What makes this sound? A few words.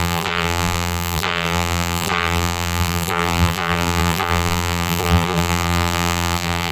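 knife chopping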